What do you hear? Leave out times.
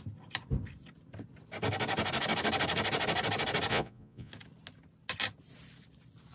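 Disc brake pads being handled and rubbed clean by hand: scattered light clicks and rubbing.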